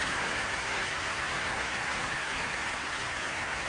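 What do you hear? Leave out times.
Applause from a crowd: dense, steady clapping that slowly fades away.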